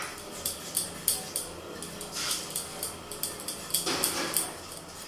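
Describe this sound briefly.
Potato being peeled against the curved blade of a boti: a series of short scrapes and clicks.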